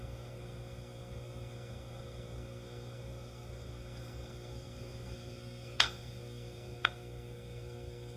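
Steady low hum of running reef-aquarium equipment (pumps), faint and even. Two sharp clicks a little past the middle, about a second apart, the first louder.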